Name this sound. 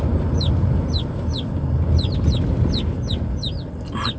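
chicken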